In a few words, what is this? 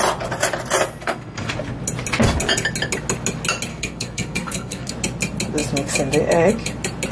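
egg beating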